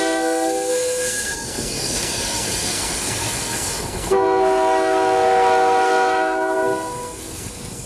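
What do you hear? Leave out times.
Diesel freight locomotive's air horn sounding three long blasts.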